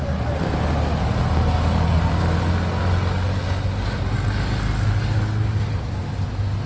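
A motor engine running with a low, steady hum.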